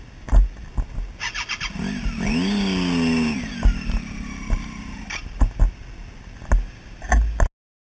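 An engine revs for about a second and a half, its pitch shifting up and down, among scattered knocks and bumps. The sound cuts off just before the end.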